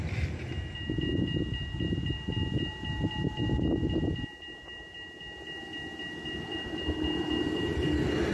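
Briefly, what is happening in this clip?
Electric tram passing close by: a low rumble of wheels on rails that builds as it approaches, with a run of knocks as it goes past.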